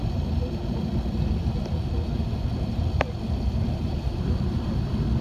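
Steady low cabin rumble of an Airbus A380-861 rolling along the ground, heard from a window seat. A single sharp click about three seconds in.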